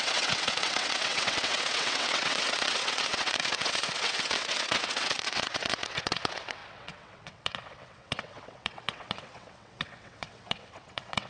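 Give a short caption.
Weco Power Tec PRO 300.1 multi-battery firework compact firing, a dense stream of crackling and popping shots.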